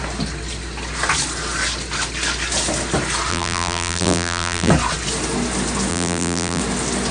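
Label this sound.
running water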